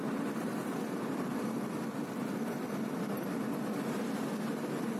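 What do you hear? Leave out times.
Steady road and engine noise heard inside a moving car's cabin.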